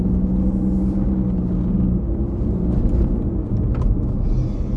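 A car running, with engine and road noise as a steady low drone; a steady hum in it drops away about two seconds in.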